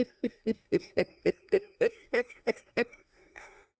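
A man laughing hard in a long run of short, breathy pulses, about four a second, slowing and fading out near the end.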